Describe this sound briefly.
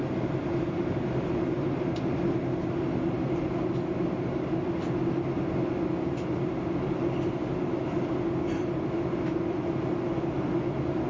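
Boeing 737-800 cabin in flight: the steady drone of the engines and the airflow over the fuselage, with a low hum running through it and a few faint ticks.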